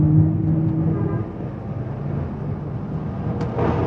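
A car engine running amid street traffic. A steady low hum is heard over the first second and a half, and a short rush of noise swells and fades near the end.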